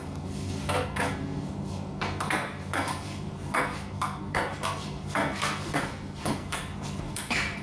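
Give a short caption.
Table tennis ball clicking back and forth in rallies, bouncing on the table and being struck by paddles, the runs of clicks broken by short pauses between points. A steady low hum runs underneath.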